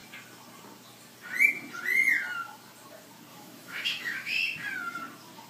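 Cockatiel whistling two short two-note phrases, each note rising and falling in pitch, about two seconds apart.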